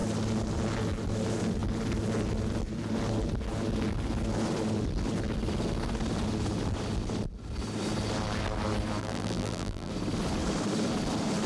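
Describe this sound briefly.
Sikorsky VH-3D Sea King helicopter running at full power, its rotor beating under a high turbine whine, as it lifts off and climbs away.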